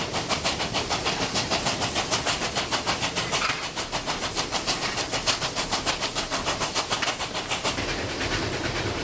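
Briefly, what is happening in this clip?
Steam locomotive 5910, a New South Wales 59 class 2-8-2, running at speed.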